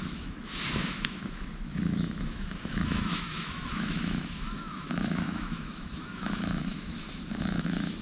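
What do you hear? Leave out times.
Orange tabby cat purring while being stroked on the head, a low, fairly faint purr that pulses with each breath.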